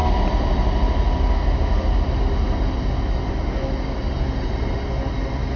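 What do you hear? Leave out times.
Diesel train running close alongside the platform, a steady low engine rumble.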